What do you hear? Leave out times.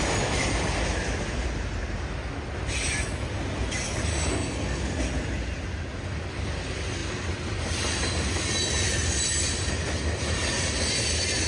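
Freight cars of a passing manifest train rolling by close up: a steady low rumble of steel wheels on rail, with scattered wheel clicks.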